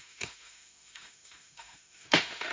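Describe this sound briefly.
Dodos pruning chisel on a long pole chopping into oil palm frond bases: four sharp strikes.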